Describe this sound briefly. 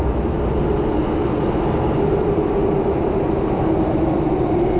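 Singapore MRT Downtown Line train running through a tunnel, heard from inside the car.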